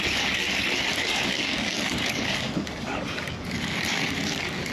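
Crackly splashing of water as a hooked fish thrashes at the surface while it is reeled in, louder in the first couple of seconds and then easing.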